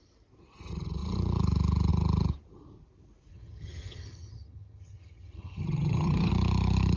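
Boerboel snoring in deep sleep: two loud, long snores of about a second and a half each, the first about half a second in and the second near the end, with a softer breath between them.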